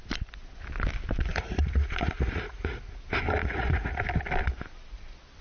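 An irregular run of about fifteen sharp knocks and bumps over a low rumble, stopping about four and a half seconds in.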